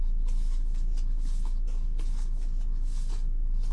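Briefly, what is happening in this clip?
Pages of a glossy photobook being turned by hand, with soft paper rustles and flicks, over a steady low hum.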